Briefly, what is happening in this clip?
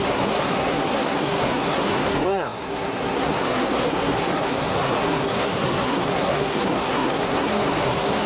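Steady, loud rush of whitewater pouring over a steep waterfall and churning in the pool below.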